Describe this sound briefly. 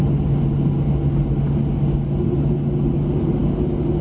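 Boeing 737-900's CFM56-7B turbofan engines at taxi power, heard inside the cabin over the wing: a steady low drone with a humming tone over a rumble.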